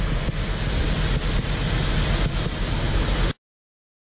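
Steady, dense noise of a large blaze of burning plastic pallets, heavy in the low end, with wind buffeting the microphone and a few faint clicks. It cuts off suddenly about three and a half seconds in.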